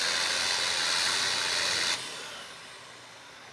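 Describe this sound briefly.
Farm-stock pulling tractor, a green John Deere, running its diesel engine flat out under load as it pulls the sled.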